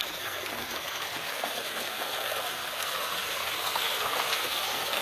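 Water running steadily, a constant rushing sound with no breaks.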